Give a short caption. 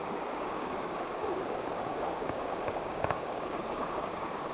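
Shallow stream running over stones and pebbles: a steady rushing, babbling water sound.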